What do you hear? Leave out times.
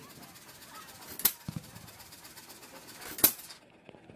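Aerial fireworks shells bursting: a series of sharp booms, about six at uneven gaps.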